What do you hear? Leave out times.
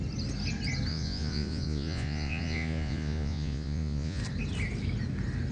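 Steady low outdoor background rumble, with birds chirping in short rapid runs that come and go several times.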